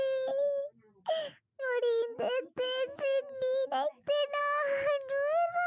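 A high-pitched voice crying and wailing in long, wavering held notes, with a short break between cries about a second in.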